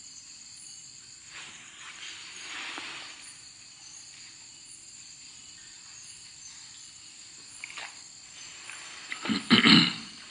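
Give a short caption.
Night insects, crickets, trilling steadily at a high pitch, with a faint chirp repeating above them.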